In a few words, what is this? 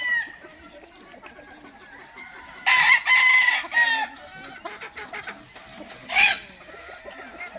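chicken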